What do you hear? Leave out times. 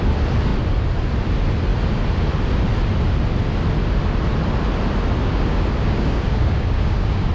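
Steady wind buffeting on a car-mounted GoPro's microphone over the low rumble of the car driving, with no breaks or distinct events.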